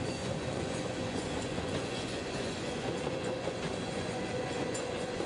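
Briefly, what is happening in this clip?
A loaded Union Pacific coal train passing close by at a grade crossing.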